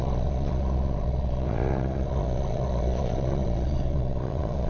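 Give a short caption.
Small fishing boat's outboard motor running steadily at an even pitch.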